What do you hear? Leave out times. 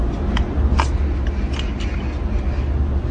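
A steady low mechanical hum, like an engine running nearby, with a few light clicks as a metal pick works the old rubber O-ring off a plastic oil-filter housing cap.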